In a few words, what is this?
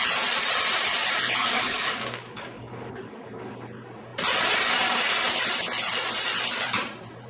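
welder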